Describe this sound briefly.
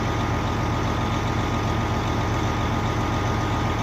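Scania V8 diesel engine with a mechanical injection pump idling steadily on its first run after being rebuilt and refitted, with oil pressure up at about 4 bar.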